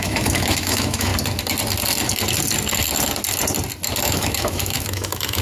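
Dense, steady clicking and rattling of dry white corn kernels against metal, as the grain is handled in a metal basin and fed through a hand-cranked grain mill, with a brief break about three and a half seconds in.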